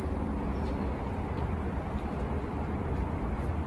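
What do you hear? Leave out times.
Steady low rumble of outdoor background noise, with a few faint light ticks over it.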